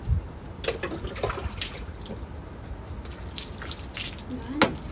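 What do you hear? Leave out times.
Water dripping and splashing off a wet dog being washed by hand, in irregular drops and small splashes.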